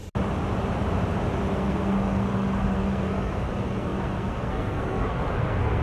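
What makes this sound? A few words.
ambient noise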